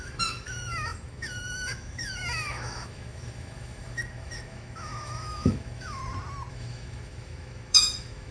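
Miniature dachshund puppy whining in a run of high, wavering whimpers, then again more briefly midway. A short thump comes about five and a half seconds in, and a brief sharp high-pitched sound about seven and a half seconds in is the loudest moment.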